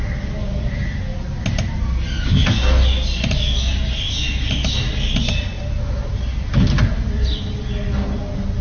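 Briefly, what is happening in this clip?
A few scattered computer mouse clicks, with a low steady hum underneath.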